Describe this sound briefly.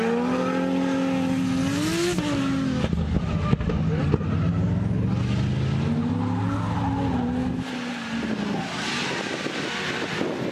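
Toyota GR Supra drift car's engine revving up and down again and again through a long drift, with tyres squealing and hissing as they spin.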